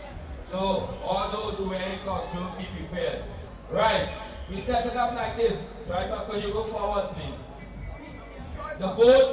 … we are in a court yard at Notting Hill Gate… it’s Carnival Monday…! The place here is home of Yaa Asentewaa Arts Club… I’ve been here for hours… witnessing with growing excitement what I remember from Rio de Janeiro as “concentracao”… the “moment” just before the march… (that “moment” can take hours… and indeed the build-up of “concentracao” takes weeks and months…!)… so here just the last 14 odd minutes…
… it’s a special one though… listen, the order of characters and groups tells a history…”condensed”…
(…I’m linking these recordings to the map… 9 years past… in honour of Carnival and, of Claudia Jones, the “mother of Carnival” …!)
27 August 2006, 13:33